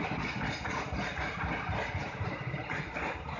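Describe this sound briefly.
Passenger coaches of a diesel-hauled local train rolling slowly past at close range, their steel wheels clattering irregularly over the rail joints and switch points of the turnout, over a steady engine rumble.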